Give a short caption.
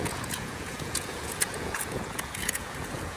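Wind buffeting the microphone over shallow water lapping at the shore.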